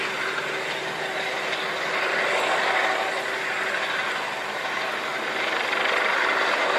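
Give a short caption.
Coast Guard HH-65 Dolphin helicopter hovering over water: rotor and turbine running with a steady whine, swelling and easing a few times.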